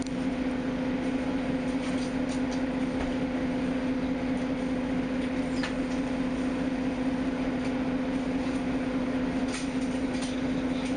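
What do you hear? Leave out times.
2003 Orion 07.501 VII bus's Detroit Diesel Series 50EGR inline-four diesel engine running with a steady drone, heard from inside the passenger cabin.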